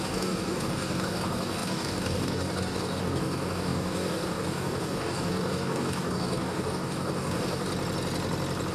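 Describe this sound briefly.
Ford 861 tractor's freshly rebuilt four-cylinder diesel engine pulling a ripper through the ground in low gear, working steadily under load.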